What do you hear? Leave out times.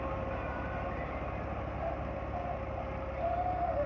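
Belarus MTZ tractor's diesel engine running steadily under load as the tractor works its front and rear blades through wet mud.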